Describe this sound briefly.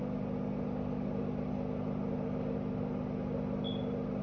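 Steady machine hum made of several low tones, unchanging throughout.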